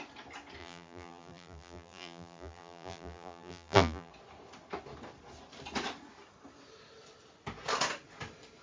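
Kaleido hot foil and die-cutting machine being hand-cranked, feeding a card with foil through its heated roller: a run of small plastic clicks and rattles with a few sharper knocks. Near the end comes a louder rustle and knock as the foiled card is taken out.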